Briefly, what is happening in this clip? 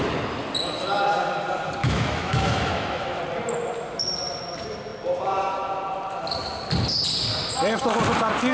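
Basketball bouncing on a hardwood gym floor, dribbled repeatedly, with players' voices on court and short high squeaks from shoes on the floor.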